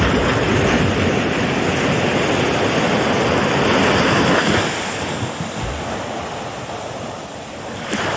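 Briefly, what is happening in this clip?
Ocean surf.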